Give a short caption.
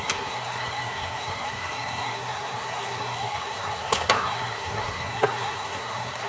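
KitchenAid Classic stand mixer running, its flat beater working flour into cookie dough in a stainless steel bowl: a steady motor whine with a few short clicks here and there.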